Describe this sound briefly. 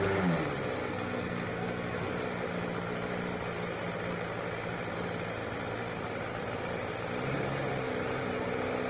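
O.S. 46 FX-H two-stroke glow (nitro) engine of an X-Cell 40 RC helicopter, rotor head off, running on the ground after years of storage.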